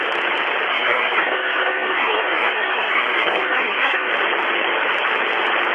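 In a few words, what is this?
radio static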